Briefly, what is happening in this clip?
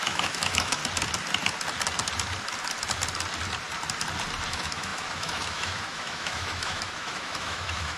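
HO scale model trains rolling across a model truss bridge.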